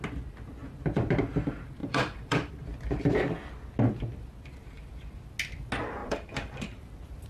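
Handling noises: cables rustling and a SATA connector being pulled off a 2.5-inch laptop hard drive, with a string of sharp clicks and knocks on a hard countertop, the loudest about two seconds in.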